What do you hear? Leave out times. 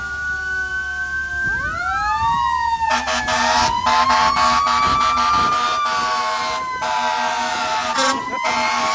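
Several fire engine sirens wailing at once, their rising and falling pitches overlapping.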